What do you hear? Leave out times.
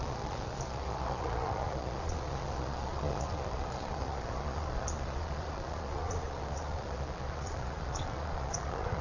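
Outdoor ambience.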